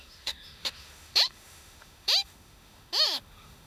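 Sweep's squeaky puppet voice: a run of five short, high squeaks about a second apart, each gliding sharply down in pitch, the last one dipping and rising again.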